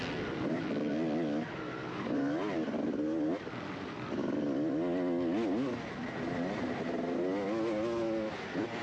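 Honda CR250R two-stroke dirt bike engine revving hard on the track, its pitch repeatedly climbing under throttle and then falling away as the rider shifts or rolls off, heard close from the bike.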